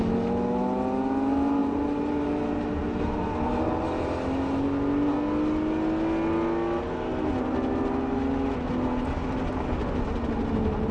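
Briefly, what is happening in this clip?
BMW E36 M3's straight-six engine, heard from inside the cabin under hard track driving. It rises in pitch through the revs again and again, dropping back at each gear change.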